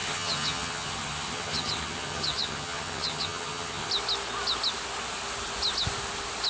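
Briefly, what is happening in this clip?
Oriental greenfinch fledgling begging for food: short, high chirps in quick runs of two to four, repeated over and over.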